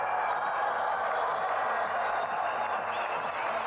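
Arena crowd hubbub: a steady mass of many voices with no single voice standing out, and a faint thin high tone running under it.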